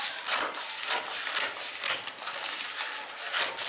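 Scissors cutting through several folded layers of fabric on a table: a run of short noisy snips, about two a second.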